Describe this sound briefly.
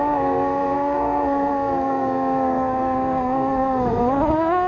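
FPV quadcopter's electric motors and propellers whining with a steady pitch that sags slowly.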